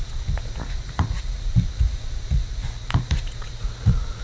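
A computer mouse clicking faintly several times at irregular intervals while a tier-list item is dragged into place, over a low steady hum.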